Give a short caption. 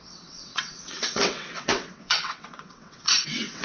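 Hand tools clicking and knocking against an outboard's lower unit and water pump housing as its bolts are torqued down.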